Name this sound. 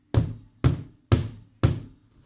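cake pan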